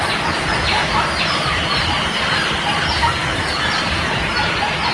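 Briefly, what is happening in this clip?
Small birds chirping over and over, many short high chirps, over a steady background hiss.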